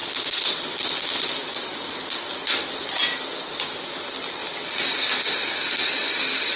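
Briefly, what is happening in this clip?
Hot oil crackling and sizzling as a steel strainer of deep-fried sago pearls is lifted out of the wok and held over it to drain, with a few sharper clicks.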